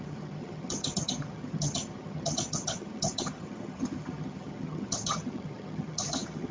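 Computer mouse clicking in quick clusters of two to four clicks, roughly one cluster a second with a longer pause about halfway through, as an answer is coloured in on screen.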